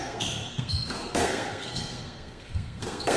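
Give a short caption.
Squash rally.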